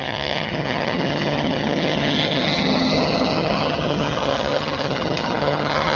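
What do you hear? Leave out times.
Rescue helicopter flying in over the mountainside: steady, loud rotor and engine noise that swells and eases a little as it moves.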